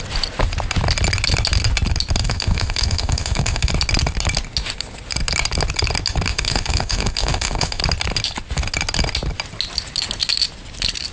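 Fingernails and ringed fingers tapping and scratching on an oval metal belt buckle with a raised rose emblem, making quick, irregular light clicks and clinks. A low rubbing rumble from the hands runs under the clicks for most of the time.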